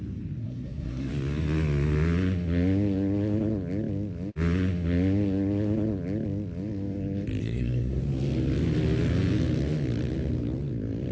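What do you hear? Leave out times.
Motocross bikes of the 250/450cc classes accelerating out of a dirt corner one after another, each engine revving up in steps through the gears and dropping back as it shifts, several passes in a row.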